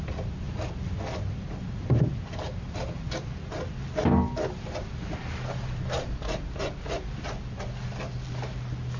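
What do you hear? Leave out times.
A grooming brush rasping through a small dog's damp coat in a quick run of short strokes, with three louder knocks spread through.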